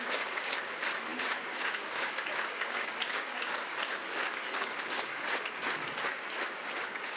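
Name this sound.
audience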